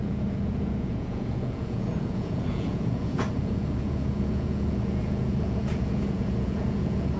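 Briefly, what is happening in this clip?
Caterpillar C13 ACERT diesel engine of a NABI 40-foot transit bus running at a steady, unchanging pitch, heard from the rear seat inside the bus, close to the engine.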